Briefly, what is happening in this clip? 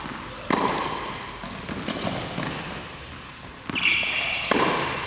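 Tennis rally on an indoor hard court.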